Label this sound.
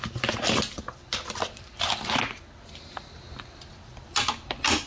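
drawing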